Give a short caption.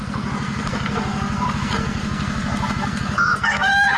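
Chickens clucking and roosters crowing in a free-range flock.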